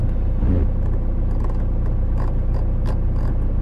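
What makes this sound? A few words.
car blower fan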